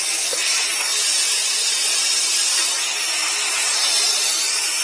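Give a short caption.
Irregular knocks and clatter of drain-cleaning gear being handled.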